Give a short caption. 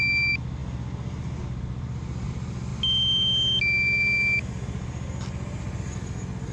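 DJI Mavic Pro low-battery alarm.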